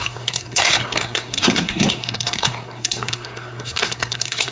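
Foil Pokémon booster-pack wrapper crinkling and crackling in irregular sharp clicks as fingers pick at its crimped seal, which will not tear open.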